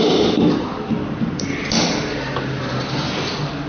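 Sharp clicks from a fiber optic cleaver as its clamp lids are pressed shut on the fiber: two quick clicks at the start and one more about two seconds in.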